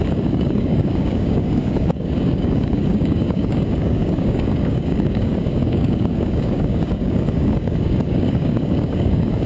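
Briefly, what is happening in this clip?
Loud, steady wind rushing over the microphone of a camera mounted on a hang glider's keel in flight. It is mostly low in pitch and holds steady throughout.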